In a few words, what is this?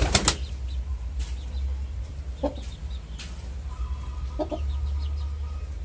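pigeon wings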